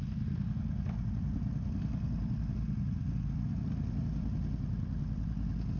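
ATV engine running steadily on a trail ride, a dense low drone that holds an even level throughout.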